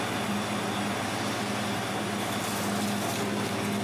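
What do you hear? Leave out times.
Steady mechanical drone of commercial kitchen machinery, with a few scattered clicks and clinks of utensils on the counter.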